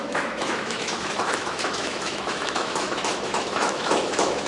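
A small group of people applauding: many quick, irregular hand claps.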